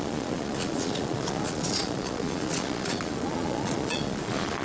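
Kitchen knife cutting the cores out of tomatoes on a plastic cutting board: faint cutting and scraping, with a few light clicks of the blade against the board near the end.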